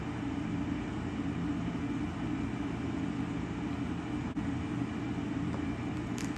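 Steady low rumble of a room's ventilation, a constant even hum with no change throughout.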